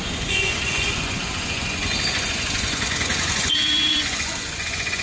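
Motor scooter engine running while riding through traffic on a flooded street. A short horn beep sounds about four seconds in.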